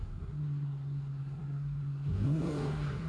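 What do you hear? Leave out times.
2013 Lexus GX460's V8 heard right at the tailpipe of its Magnaflow Overlander cat-back exhaust on the stock Y-pipe.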